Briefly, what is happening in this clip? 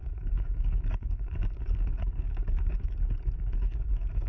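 AC Mayan off-road mobility scooter driving steadily over a gravel track, picked up by a camera mounted on the scooter: a continuous low rumble with a dense patter of small rattles and clicks from the tyres and frame on the rough surface.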